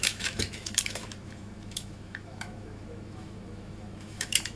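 Scattered light clicks and rustles of a small cardboard box and plastic blister pack of vape coils being handled. The clicks are busiest in the first second or so, thin out, then come again in a short cluster near the end.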